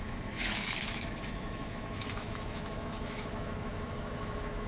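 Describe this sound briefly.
Steady high-pitched chirring of insects in the trees.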